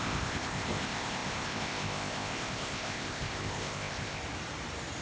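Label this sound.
lathe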